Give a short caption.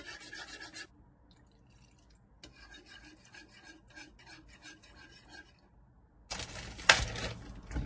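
Kitchen knife chopping onion and green onion on a wooden cutting board.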